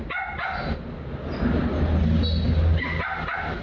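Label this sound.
dog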